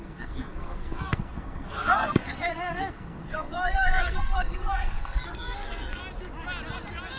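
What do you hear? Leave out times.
Players and coaches shouting on a soccer pitch.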